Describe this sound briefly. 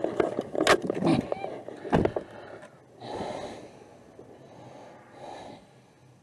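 Handling noise on a body-worn camera as the wearer climbs into a car seat.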